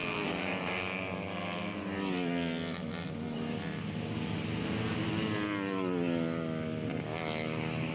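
Four-stroke 130cc tuned racing motorcycles running at high revs as they pass along the track. The engine pitch rises and falls over and over, with louder passes about two and five and a half seconds in.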